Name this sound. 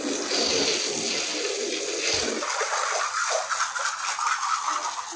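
hose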